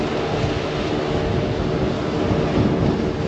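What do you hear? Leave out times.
Wind rushing over the microphone and skis sliding and scraping on packed snow as a skier descends a groomed slope, over a steady low hum.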